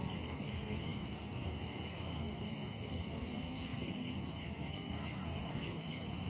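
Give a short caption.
Crickets trilling in a steady high-pitched chorus.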